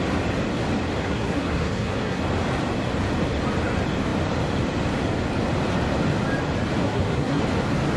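Freight train of container flatcars and open-top wagons rolling past, a steady, loud noise of wheels on the rails.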